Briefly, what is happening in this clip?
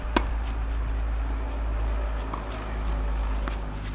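Tennis ball being struck by rackets in a rally.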